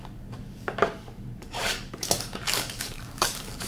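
Hockey card packaging being torn open and crinkled by hand: a sharp click about a second in, then a run of tearing, crinkling strokes.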